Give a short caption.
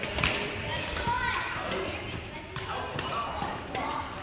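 Badminton gym ambience: scattered voices and sneaker squeaks across the hall.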